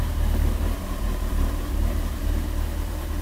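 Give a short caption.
Kawasaki ZX-14's inline-four engine idling steadily, a low even hum with no revving.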